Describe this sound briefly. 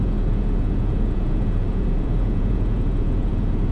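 Helicopter running steadily: a loud, unchanging drone with a few faint, thin high whines over it.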